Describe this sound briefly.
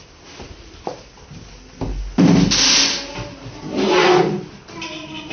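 Wooden bed-frame panels being handled and fitted: a few light clicks.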